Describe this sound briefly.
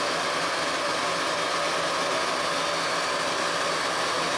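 Solder-fume extractor fan running, a steady rushing of air drawn through its hose.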